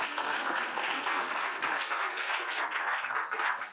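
Audience applauding: many hands clapping in a dense, steady crackle.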